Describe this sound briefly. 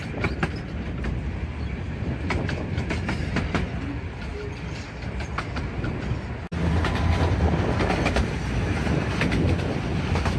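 Carriage of the 15-inch-gauge Romney, Hythe and Dymchurch Railway running along the line: a steady rumble with the wheels clicking over rail joints.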